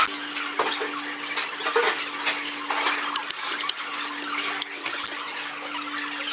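Metal utensils clinking and scraping against a stainless steel bowl as the food in it is stirred, a scatter of small light clicks, over a steady low hum.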